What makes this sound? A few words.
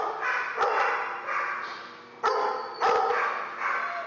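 dog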